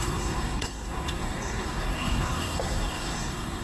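One sharp cleaver chop through chicken into a wooden chopping block about a second in, and a fainter knock near three seconds. A steady high buzz of insects runs underneath.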